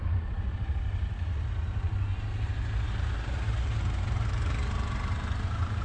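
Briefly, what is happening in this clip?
Auto-rickshaw (tuk-tuk) engine running under way, heard from the open passenger seat with wind and road noise.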